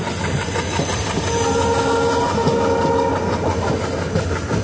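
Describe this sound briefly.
Passenger train running, heard from on board a coach: a steady rumble and clickety-clack of wheels on the rails.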